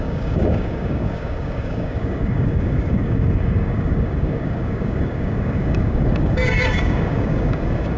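Wind rushing and buffeting over the microphone of a camera on a moving bicycle, a steady low rumble. About six and a half seconds in, a horn gives one short toot.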